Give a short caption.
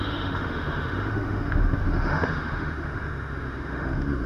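Inline-four sport motorcycle engine accelerating.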